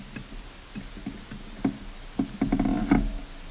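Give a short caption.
Irregular knocks, creaks and rubbing picked up through the motorcycle and the camera strapped to its rear peg as the rider swings on and settles onto the seat.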